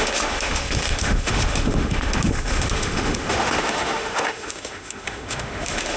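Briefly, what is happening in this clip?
Giant Reign mountain bike descending a dirt race trail at speed: tyres rolling over dirt and rocks, with many small knocks and rattles from the bike and a low rushing noise.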